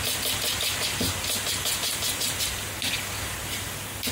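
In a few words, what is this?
stirring rod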